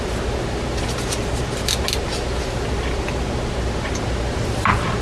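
Small plastic clicks from the rear drag collar of a Shimano Sedona 4000R spinning reel being worked by hand: a couple of faint clicks about two seconds in, then one sharp, loud click near the end.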